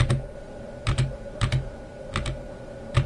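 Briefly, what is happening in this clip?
Computer keyboard being typed on slowly, one key at a time.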